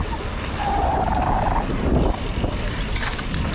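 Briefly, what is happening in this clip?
Wind buffeting the microphone over the rumble of a cyclocross bike's tyres on a dirt and gravel course, with the bike clicking and rattling over bumps.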